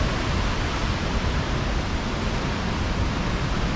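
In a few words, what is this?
rushing noise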